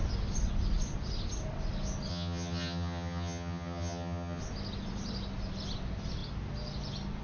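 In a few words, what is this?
birds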